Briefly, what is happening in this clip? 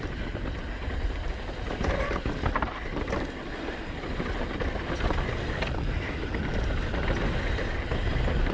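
Downhill mountain bike riding fast down a dirt trail: knobby tyres rolling over dirt and loose rock, with the bike's chain and frame rattling in constant knocks and heavy wind rumble on the microphone.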